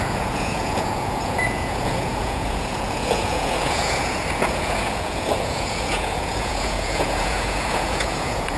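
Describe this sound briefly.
1/8-scale electric RC off-road buggies racing: a steady low noise with scattered sharp knocks and clatters.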